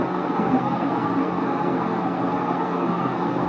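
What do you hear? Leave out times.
Running noise inside a JR East E233 series electric train's motor car while it travels at a steady speed: an even rumble of wheels on rail with a steady low hum underneath.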